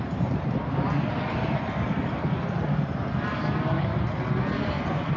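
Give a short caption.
Several racing cars' engines running together as the pack laps the circuit, a dense, steady engine sound with many overlapping pitches climbing and dropping as the cars accelerate and change gear.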